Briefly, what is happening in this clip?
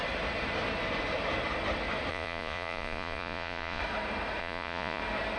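Freight train of open coal hopper cars rolling past on the rails, a steady, unbroken wheel-and-rail noise.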